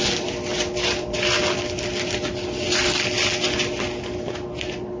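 Small plastic zip-lock bags of round diamond-painting drills crinkling and rustling as they are handled and shuffled, in uneven spells with a sharp click near the end. A faint steady hum runs underneath.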